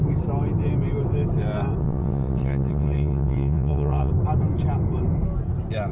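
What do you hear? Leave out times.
Steady low rumble of a car's engine and tyres heard from inside the cabin while driving, with people talking over it.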